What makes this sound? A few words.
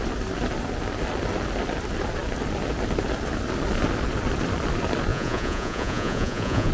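rain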